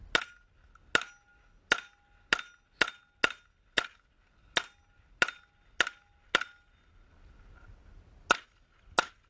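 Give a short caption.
9mm Glock 17 in a Roni carbine conversion kit firing single shots in strings.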